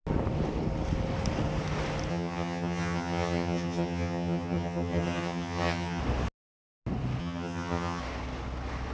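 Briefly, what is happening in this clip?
Boat engine running steadily with wind buffeting the microphone and water rushing past the hull, heard from aboard a moving boat.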